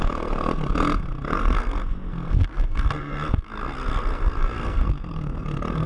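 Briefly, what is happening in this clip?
Kawasaki KX450F four-stroke single-cylinder motocross engine revving up and down hard through the gears, heard close behind its muffler.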